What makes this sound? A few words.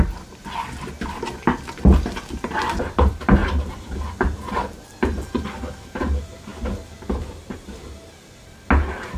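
dishes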